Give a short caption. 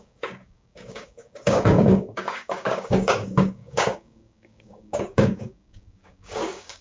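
A cat pawing at and shoving a small box about on a laminate floor: an irregular run of light knocks and scrapes.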